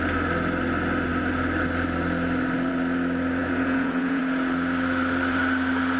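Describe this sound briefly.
A Super Decathlon's four-cylinder Lycoming engine and propeller droning steadily in flight, heard from a camera mounted outside on the wing, with a slight wavering in pitch.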